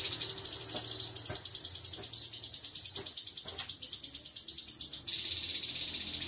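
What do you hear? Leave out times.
Orange-bellied leafbird (cucak cungkok) singing a very fast, rolling trill almost without pause.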